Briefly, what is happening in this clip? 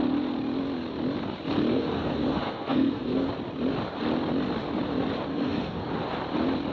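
Dirt bike engine running hard under way, its pitch rising and falling with the throttle, over a steady rushing noise.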